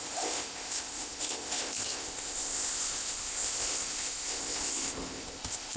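A cat chewing and licking at food pieces on a tiled floor: faint scratchy crunching with a few sharp clicks, the sharpest about five and a half seconds in, over a steady low hum.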